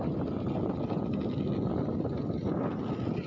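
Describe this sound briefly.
Steady wind rumble on the microphone of a camera carried on a moving bicycle.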